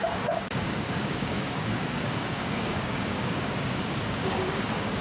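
Steady, even rushing noise, opening with two brief voice-like yelps in the first half-second.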